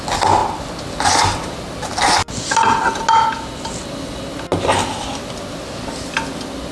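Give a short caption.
Chef's knife knocking on a wooden cutting board in scattered, irregular strokes as bell peppers are diced.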